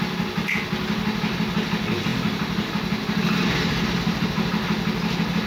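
A steady low machine hum, engine-like, with a short click about half a second in.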